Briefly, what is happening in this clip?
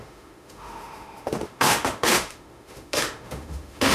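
Corrugated cardboard boxes being cut with a box cutter: short scraping, rubbing and knocking of blade and cardboard.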